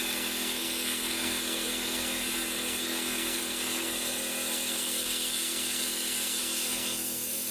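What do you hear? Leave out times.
Air-driven Mityvac MV6830 vacuum brake bleeder hissing steadily on shop air, with a steady hum under it, as it sucks hydraulic oil out of the tank into its reservoir.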